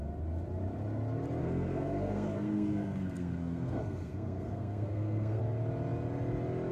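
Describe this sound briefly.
Tata Altroz 1.2-litre three-cylinder petrol engine accelerating hard through the gears.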